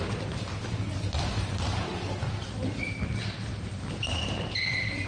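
Handballs bouncing on a sports-hall floor and smacking into hands: several sharp thuds, the loudest just after the start. Between them come a few brief high squeaks of training shoes on the court.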